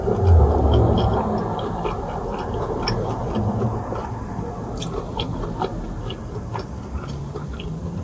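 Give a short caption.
A person chewing pepperoni pizza close to the microphone.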